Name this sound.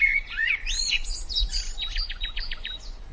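songbirds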